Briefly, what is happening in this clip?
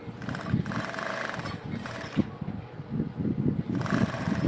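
Industrial lockstitch sewing machine stitching in four short runs, with a low rattling rumble throughout.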